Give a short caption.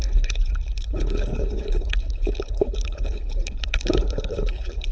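Water bubbling and gurgling over a steady low rumble, with many small scattered clicks and pops.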